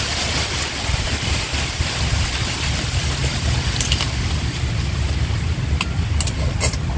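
Steady wind rumble on the microphone outdoors, with a handful of short sharp clicks in the second half as food is peeled and eaten.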